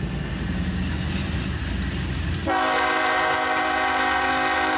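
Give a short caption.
Freight train passing behind BNSF diesel locomotives, engines rumbling steadily, as the lead locomotive's multi-chime air horn sounds three blasts.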